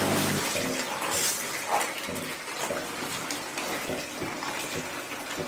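Liquid running and splashing faintly. A steady machine hum underneath stops abruptly a little under half a second in.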